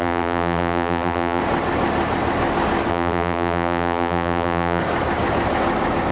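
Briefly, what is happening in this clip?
A Walker diesel railmotor under way, its engine running steadily with wheels rolling on the rails, heard from inside the cab.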